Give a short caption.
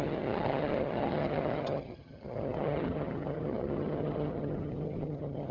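Wind rushing over the microphone of a camera held out on a selfie stick during a tandem paraglider's launch run and takeoff.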